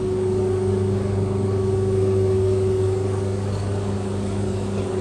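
Steady mechanical room hum of air conditioning and refrigerated drinks cabinets: a constant low hum with a steady higher tone over an even hiss.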